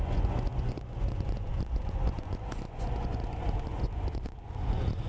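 Road and engine noise heard from inside the cabin of a moving Toyota 4Runner SUV: a steady low rumble with tyre hiss.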